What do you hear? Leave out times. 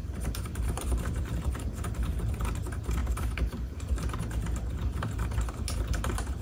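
Continuous steady typing on a Hansung GK787SE OfficeMaster full-size mechanical keyboard with lubed, low-noise non-clicky Hawk switches: a dense run of soft, muted keystrokes with a 'todok' sound.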